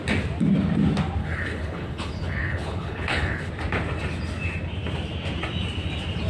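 A handful of light, sharp knocks on hard floor tile, the loudest about half a second in. Faint bird chirps sound in the background.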